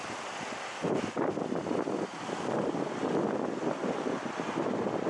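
Steady vehicle noise of the lot's surroundings, with irregular scuffs and knocks starting about a second in.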